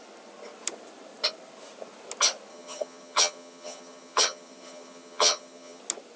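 A man breathing out hard, about once a second, with each sit-up; two sharp clicks come about a second in and near the end.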